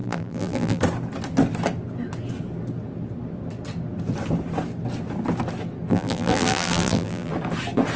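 Cardboard shipping box being opened and handled: scattered light clicks and knocks of the cardboard flaps, with a longer, louder scraping sound of cardboard about two-thirds of the way through.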